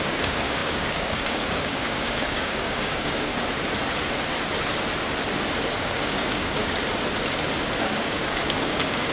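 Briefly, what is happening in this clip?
Heavy rain falling steadily: a dense, even hiss with small drop ticks scattered through it.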